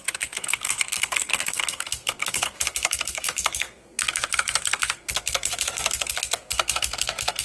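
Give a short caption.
Fast typing on a Tecware Phantom 87 tenkeyless mechanical keyboard with hot-swappable Outemu switches.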